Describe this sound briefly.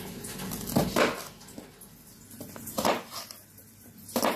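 A kitchen knife slices through raw green beans and strikes a plastic cutting board: about seven sharp cuts, irregularly spaced, some in quick succession, with short pauses between.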